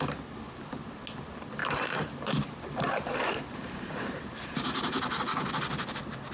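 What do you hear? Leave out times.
Pencil crayon shading on sketchbook paper.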